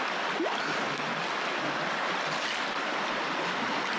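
Steady rushing of creek water running over shallow rapids. A brief rising squeak comes about half a second in.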